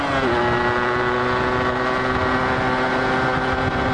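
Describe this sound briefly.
Yamaha RX-King's two-stroke single-cylinder engine accelerating under the rider.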